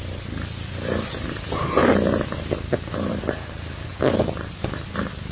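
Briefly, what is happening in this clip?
Domestic cat purring faintly and steadily.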